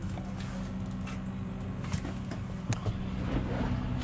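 Steady low mechanical hum, with a couple of light knocks about two and three seconds in.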